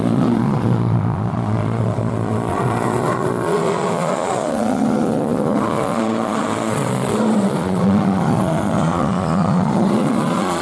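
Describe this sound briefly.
Several performance cars running hard on a racetrack, engines revving and passing one after another, their pitch sweeping up and down as each goes by.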